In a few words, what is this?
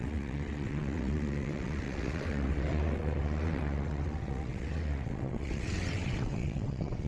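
road traffic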